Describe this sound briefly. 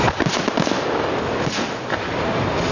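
Fireworks: aerial shells bursting in quick succession, many sharp bangs over a continuous crackle.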